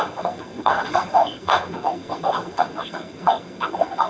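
Several people skipping rope on foam mats: a faint, quick, irregular patter of rope slaps and foot landings, with a couple of louder taps.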